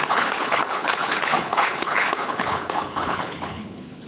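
Audience applauding, with scattered sharp clicks through it, dying away about three and a half seconds in.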